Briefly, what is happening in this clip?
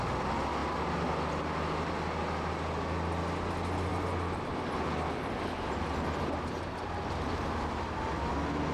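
Heavy diesel engines of dump trucks and a crawler bulldozer running, the engine note shifting as the machines work.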